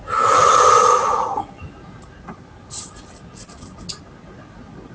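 A short breathy hiss, about a second long, then a scatter of faint, sharp clicks about three seconds in, heard over a video-call microphone.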